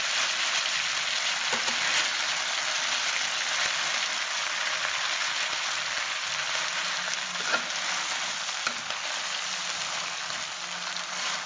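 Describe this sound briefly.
Sliced cow tongue and greens sizzling in a steel wok as a metal ladle stirs and tosses them. The steady frying hiss eases slightly over time, broken by a few sharp clinks of the ladle against the pan.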